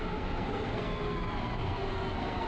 Sun Yat-sen Memorial Hall Station - soundwalk
From the underground passage into the MRT station, Sony PCM D50 + Soundman OKM II
Xinyi District, Taipei City, Taiwan